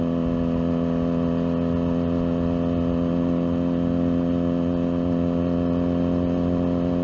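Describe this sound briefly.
Junak M11 Cafe motorcycle engine running steadily at cruising speed, its pitch creeping slightly higher over the stretch.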